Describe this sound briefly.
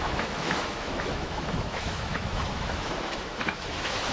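Wind buffeting the microphone over the rush and splash of choppy open water along the hulls of an F-27 trimaran under sail.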